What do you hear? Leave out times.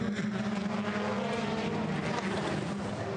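Rallycross supercar engines at full race speed, two cars close together, their pitch repeatedly rising and dropping as they accelerate and shift through the gears.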